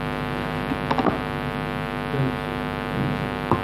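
Steady electrical mains hum with a few short clicks, the sharpest a little over a second in and two more near the end.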